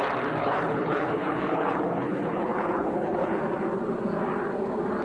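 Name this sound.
engine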